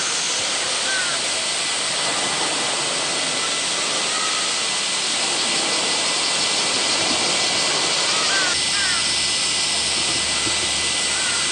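Steady outdoor hiss of open-air ambience with a few short, faint bird chirps scattered through it.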